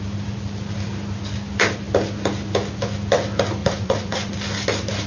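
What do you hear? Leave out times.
Shaving brush working lather onto a face.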